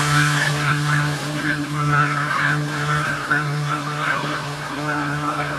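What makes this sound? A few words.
birds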